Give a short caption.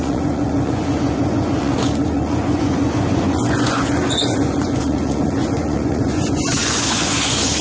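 Cardboard flat-pack furniture boxes being knocked about and slid across a truck bed.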